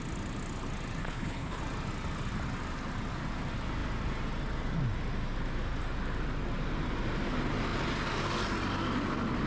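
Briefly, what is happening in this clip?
Steady road traffic, with one vehicle passing close by.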